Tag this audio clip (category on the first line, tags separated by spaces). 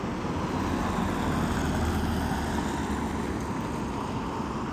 Sound effects > Vehicles
car tampere